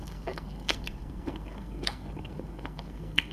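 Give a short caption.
Close-miked mouth sounds of two people eating amala and ogbono soup with meat by hand: chewing and biting with sharp, irregular clicks and smacks, a few of them much louder.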